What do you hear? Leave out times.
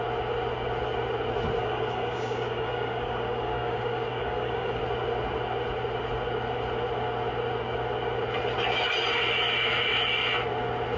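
MTH RailKing Virginian E-33 rectifier electric locomotive model's sound system idling at a standstill: a steady electrical hum made of several fixed tones.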